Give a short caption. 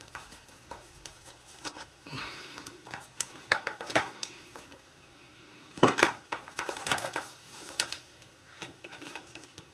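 Irregular small clicks, taps and rustles of hand work: thin wire being threaded and twisted around the fan heater's heating-element block, with pliers and cutters handled on a tabletop.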